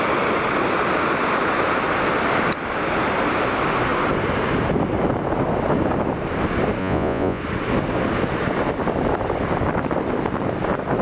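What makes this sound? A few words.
ocean surf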